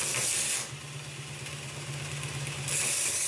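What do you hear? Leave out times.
Small electric motor driving a narrow sanding belt over a small-wheel belt grinder attachment.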